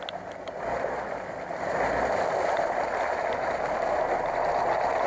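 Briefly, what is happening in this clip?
Engine of a lifted off-road truck running as it drives toward the microphone over a muddy track. It gets steadily louder.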